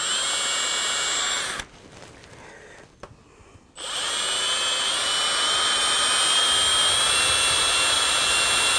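Cordless drill whining under load as it drills out a rivet in a chainsaw bar's nose sprocket. It runs for almost two seconds, stops, then starts again about four seconds in and runs steadily.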